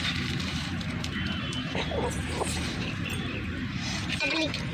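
Low steady background noise with one short animal call near the end, the loudest sound here.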